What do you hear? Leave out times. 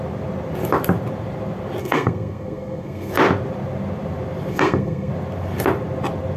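Chef's knife cutting a peeled broccoli stalk on a cutting board.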